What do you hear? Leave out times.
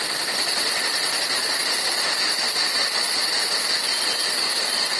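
Nature ambience.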